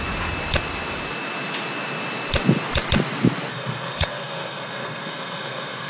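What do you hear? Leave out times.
Computer mouse clicking: about seven or eight sharp single clicks at uneven intervals, a few in quick succession, over a faint steady hiss.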